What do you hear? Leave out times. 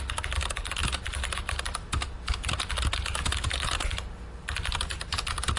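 Computer keyboard typing: rapid keystrokes in quick bursts broken by brief pauses, as a line of code is typed out.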